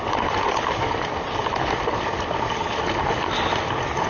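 Toy doll stroller wheels rolling over asphalt while it is pushed along at a walk, a steady rough rolling noise with a few light irregular knocks.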